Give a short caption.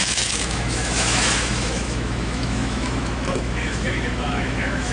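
Foil trading-card pack wrappers crinkling and cards being handled and shuffled into stacks, in irregular bursts of rustling, over a steady low hum.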